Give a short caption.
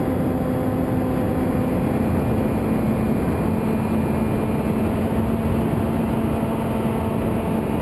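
Electric motor and propeller of a Zephyr FPV flying wing, heard from the camera on board.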